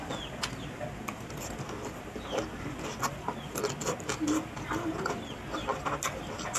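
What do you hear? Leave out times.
Close-up eating sounds: crisp, irregular crunching and clicking chews of raw greens and papaya salad, with strands of salad drawn into the mouth.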